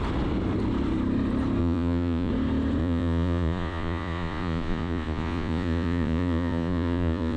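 AKT TTR 200 motorcycle's single-cylinder engine running steadily under way on a dirt trail, its pitch holding even, over a dense rush of noise. The engine note eases a little in the middle and comes back near the end.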